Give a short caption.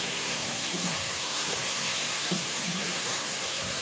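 Potatoes, onions and tomatoes frying in a pot with a steady sizzle, with a metal spoon stirring and scraping.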